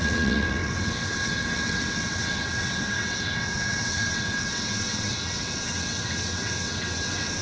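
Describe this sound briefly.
Diesel locomotive of an approaching Metra train running, a steady drone.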